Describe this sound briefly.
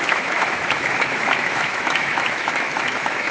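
Audience applauding steadily in a hall, many hands clapping at once.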